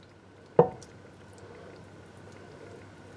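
Thick cheese sauce pouring and dripping from a stainless saucepan into a ceramic casserole dish, with soft drips and one sharp knock about half a second in, as of the pan against the dish.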